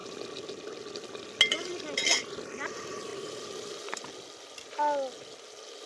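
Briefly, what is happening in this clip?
A few faint clicks over near quiet.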